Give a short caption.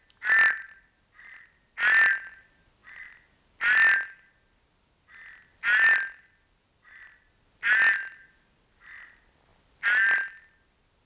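Ceratophrys horned frog calling.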